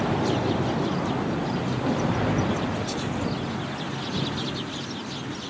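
Low rumble of a passing vehicle outdoors, slowly fading away, with a few faint high ticks over it.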